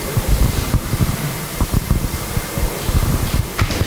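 Handling noise on a live microphone: irregular low rumble and short thumps, as the microphone is being passed for an audience question.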